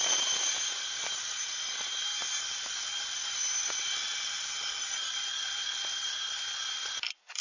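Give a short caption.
Benchtop bandsaw running and cutting a curve through a thick block of wood: a steady, high-pitched hiss of the blade in the wood.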